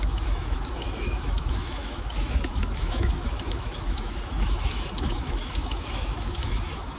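A Cervelo Aspero gravel bike's 650b wheels and 47c tyres rolling fast over a dirt singletrack, under a steady rumble of wind on the microphone. A few light ticks and rattles from the bike come through now and then.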